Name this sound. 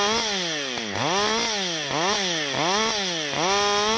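chainsaw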